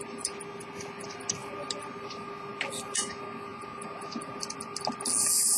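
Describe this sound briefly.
Edmond Mathey-Tissot minute repeater pocket watch ticking faintly while it is handled, with scattered sharp clicks of the case and fingers over a steady low hum.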